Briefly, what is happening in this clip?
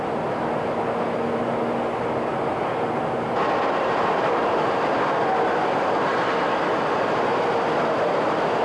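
Steady mechanical din of a car-factory assembly line.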